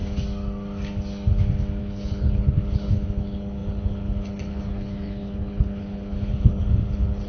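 Steady electrical mains hum, a strong low note with several higher overtones, under an uneven low rumble with a few faint clicks.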